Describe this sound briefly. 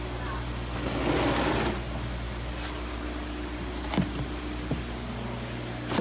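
A steady low machinery hum under handling noises.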